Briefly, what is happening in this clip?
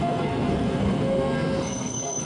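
E5 series Shinkansen pulling out of the station, its cars rolling past the platform as it gathers speed.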